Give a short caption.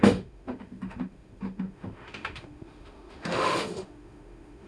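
Drawers and cupboard doors being opened and shut.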